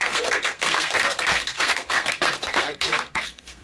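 Small group applauding, dense hand clapping that dies away about three seconds in.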